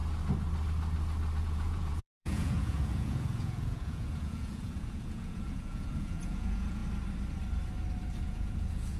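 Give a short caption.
Heavy diesel dump truck engines running with a steady low rumble, alongside construction machinery at work.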